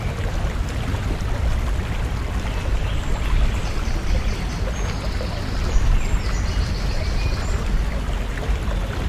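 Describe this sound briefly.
Steady rushing outdoor background noise with a low rumble and small birds chirping now and then.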